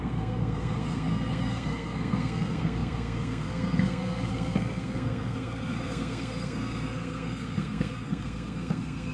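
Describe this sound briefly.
JCB crawler excavator's diesel engine running steadily under load.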